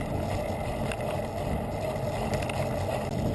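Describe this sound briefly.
Steady engine and wind noise from the moving motor vehicle carrying the camera.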